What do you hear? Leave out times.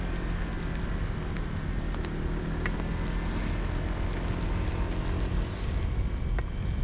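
Motorcycle ridden at speed on a rain-soaked road: a steady engine hum under heavy wind noise on the microphone, with the hiss of tyres on wet asphalt.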